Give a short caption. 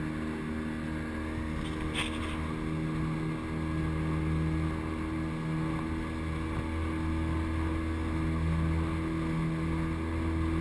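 A dive boat's engine running steadily with a low hum.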